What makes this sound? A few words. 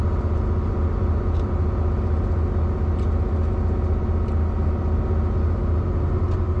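truck engine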